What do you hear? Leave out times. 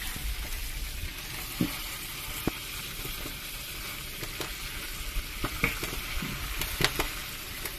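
Diced liver frying in oil in a pan over an open wood fire.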